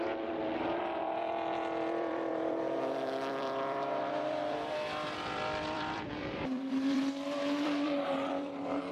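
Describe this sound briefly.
Sports sedan race car engines at full racing speed, the pitch climbing under acceleration and dropping repeatedly through gear changes.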